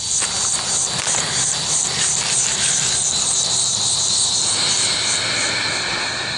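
Insects chirping in a steady rhythm, high-pitched, about three to four chirps a second, with one sharp click a little over a second in.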